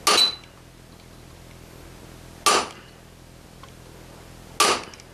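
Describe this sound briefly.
A striker's hammer blows on a handled hot punch, driving an eye hole through a glowing steel hammer blank on the anvil.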